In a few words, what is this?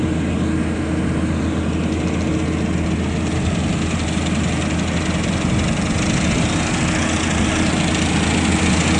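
combine harvester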